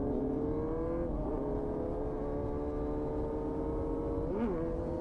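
Kawasaki Z900's inline-four engine pulling hard through the gears as the bike accelerates, its pitch holding or slowly climbing, with sudden pitch changes at gear shifts about a second in and near the end. Wind rushing underneath.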